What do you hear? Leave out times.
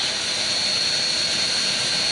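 Steam locomotive Ww 644 (a New Zealand Railways Ww-class tank engine) hissing steadily as it vents steam.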